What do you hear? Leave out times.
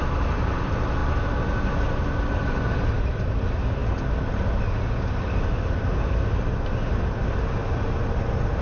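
Volvo semi truck driving on the highway: a steady, loud low rumble of its diesel engine and tyre and road noise, with faint steady whining tones above it.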